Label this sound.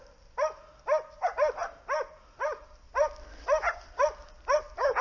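dog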